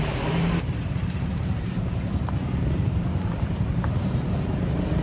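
Street traffic: a steady low rumble of motorcycle and tricycle engines and other vehicles, with a humming engine note that cuts off abruptly about half a second in.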